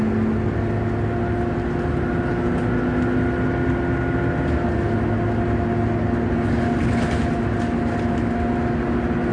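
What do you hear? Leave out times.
Scania K230UB city bus's engine and ZF automatic gearbox heard from inside the cabin while driving.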